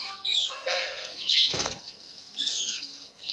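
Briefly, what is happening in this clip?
Budgerigars fluttering their wings in a cage as one is caught by hand, with short chirps scattered through.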